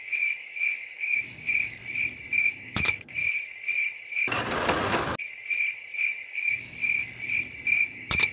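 Cricket chirping steadily, a high pulsed chirp about twice a second, with a few sharp clicks and a short burst of rustling noise midway.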